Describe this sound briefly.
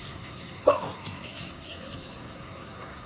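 Insects chirping steadily in a fast, fine rhythm, with a few short knocks and clicks from handling.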